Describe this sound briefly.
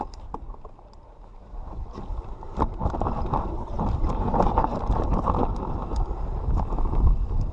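Mountain bike riding down a rocky dirt trail: tyres rolling and crunching over dirt and stones, the bike rattling with many sharp knocks, and wind rumbling on the microphone.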